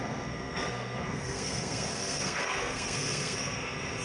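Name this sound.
machinery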